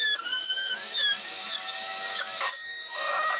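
Dremel rotary tool with a cutting wheel grinding into a hard motorcycle helmet shell, giving a high whine whose pitch dips and recovers as the wheel bites, then holds steady. The hard shell is wearing the cutting wheel away.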